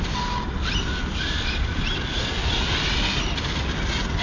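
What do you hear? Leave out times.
Brushless electric 1/10 radio-controlled cars driving on asphalt. The high motor whine rises and falls in pitch as they speed up and slow down, with short scrabbling noises from the tyres.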